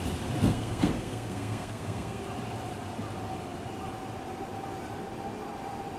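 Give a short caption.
Hanshin Railway electric train running along the platform, its wheels clacking over rail joints in pairs, with a steady motor whine. The rumble and clacking fade as the train pulls away.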